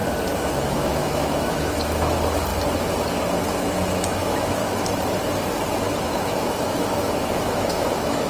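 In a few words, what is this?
simmering soup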